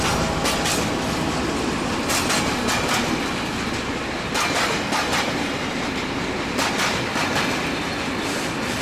Two Belgian class 55 diesel engines with a freight train climbing the ramp towards Visé Haut. Zoom H2.
Vise, Belgium